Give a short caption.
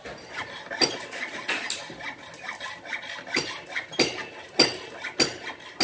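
Steel being worked by hand.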